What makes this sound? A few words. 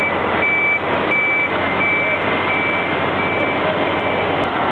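reversing alarm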